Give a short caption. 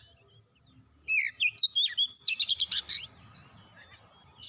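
Oriental magpie-robin singing.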